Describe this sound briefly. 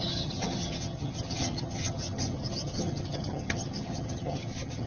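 Steady low hum of a ship's engines, with short sharp breaths from a man shadow boxing, coming at irregular intervals.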